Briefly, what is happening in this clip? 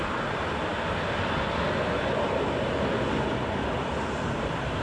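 Jet engine noise from Boeing 737s: a 737-800 rolling out just after touchdown, a steady loud rush.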